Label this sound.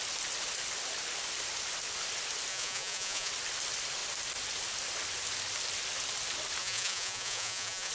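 rain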